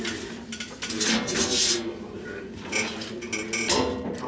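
Hard objects clinking and knocking over a steady low hum, with a sharp strike about a second in and a louder one near the end.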